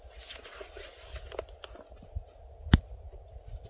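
Snow crunching and a backpack's fabric rustling as a man handles and shoulders the pack in deep snow, with one sharp knock about three seconds in, over a low steady rumble.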